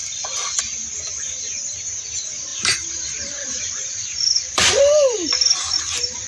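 Axe blows splitting a log: two sharp chops about two seconds apart, the second louder. A steady high insect chirring runs underneath.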